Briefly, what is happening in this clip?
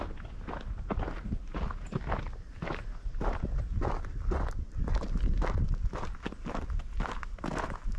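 Footsteps on a dirt path at a steady walking pace, a run of regular short knocks over a low rumble.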